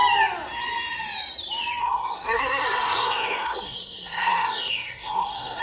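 Pigeon flyers giving shrill, wordless high-pitched calls and whistles, several overlapping and repeated about once a second, some sliding downward in pitch.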